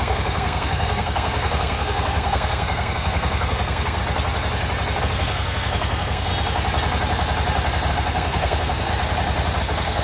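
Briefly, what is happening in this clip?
Sawmill band saw running steadily, its blade cutting lengthwise through a large log.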